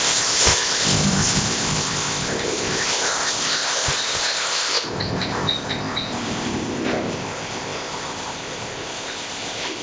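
DCGF32-32-10 carbonated drink filling machine running, a steady hiss over the clatter of the machinery. The hiss falls away about halfway through, leaving the lower running noise of the bottle conveyor, with a few sharp clinks near the end.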